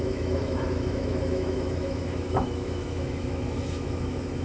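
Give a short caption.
GE Monitor Top DR-1 refrigerator's compressor running shortly after start-up, a steady low hum with a few held tones.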